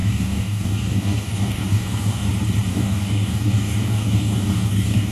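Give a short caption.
Car engine running steadily and loudly.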